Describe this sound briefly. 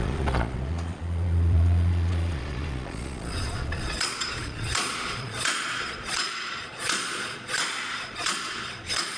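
A slide hammer on the rear axle shaft of a 1985 Isuzu Trooper, pulling the stuck shaft out of the axle housing.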